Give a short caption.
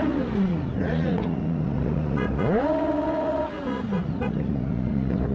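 Motorcycle engines revved in quick throttle blips.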